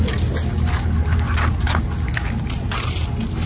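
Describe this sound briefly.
Dry leaves crunching and clicking under dogs' paws and a person's steps on concrete and grass, as pit bulls play and roam.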